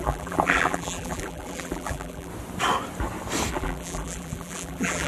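A climber breathing hard from the exertion of downclimbing a rock face: a few short, sharp breaths at uneven intervals, over a low wind rumble on the microphone.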